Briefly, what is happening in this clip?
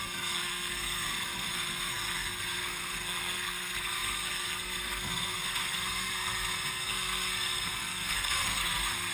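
Yamaha R6 inline-four sport bike with a Yoshimura aftermarket exhaust, running at a steady cruise with wind rushing past.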